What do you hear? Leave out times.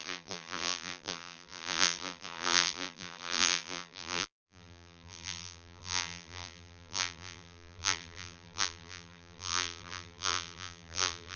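Slime being squeezed and kneaded by hand, a dense stream of sticky pops, clicks and crackles.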